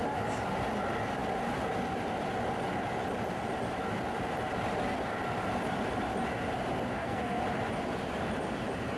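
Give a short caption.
Tsukuba Express electric train running on its rails, heard from the front car behind the cab: a continuous, steady rolling noise.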